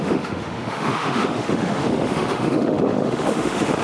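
Freight train cars rolling past at close range: a steady rumble and rattle of steel wheels on the rails, with wind buffeting the microphone.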